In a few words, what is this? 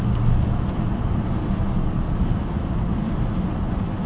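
bicycle ride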